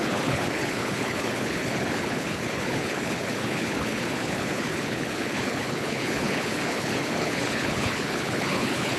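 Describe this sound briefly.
Rapids of a river running high and fast, whitewater rushing over rocks in a steady, unbroken hiss.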